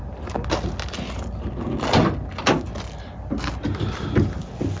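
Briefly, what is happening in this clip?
A few faint, scattered clicks and knocks over a quiet background.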